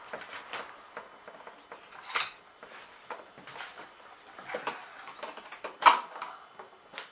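Scattered small clicks and taps of a screwdriver working Torx screws out of the rim of a Maytag dishwasher's plastic inner door, with two louder knocks about two and five and a half seconds in.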